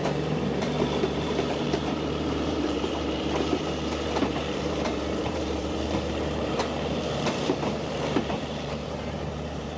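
Garib Rath passenger coaches rolling slowly past, their wheels clicking over rail joints above a steady low engine hum that falls away about three-quarters of the way through as the last coach goes by.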